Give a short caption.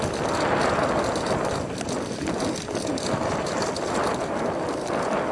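Iron Horse Azure Sport mountain bike riding a bumpy dirt singletrack, recorded on a helmet-mounted iPod nano: steady wind and riding noise on the microphone, with frequent rattles and knocks from the bumps.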